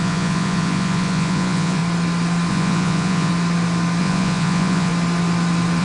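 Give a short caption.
Steady low machine hum with a fainter even hiss and a few thin steady tones above it, unchanging throughout.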